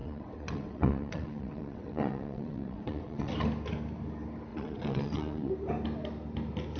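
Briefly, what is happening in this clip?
Paper user manual rustling and crinkling as it is leafed through and unfolded by hand, with scattered sharp clicks and taps from handling, over a faint steady low hum.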